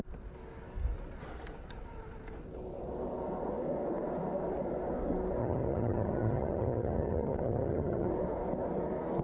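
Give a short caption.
Wind rushing over an action camera's microphone with the rattle and rumble of a mountain bike riding down a rough, stony trail.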